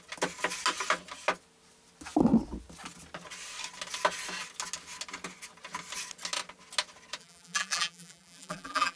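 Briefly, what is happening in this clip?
Scattered light clicks and wooden knocks from plywood parts of a fold-down desk mechanism being handled and moved.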